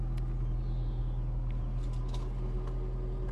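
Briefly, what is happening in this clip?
The Jaguar XF R-S's 5.0-litre supercharged V8 idling steadily, heard from inside the cabin.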